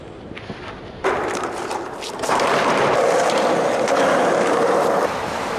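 Skateboard wheels rolling on concrete in a concrete underpass, the rolling noise swelling about a second in and staying loud until shortly before the end, with a few sharp clacks of the board.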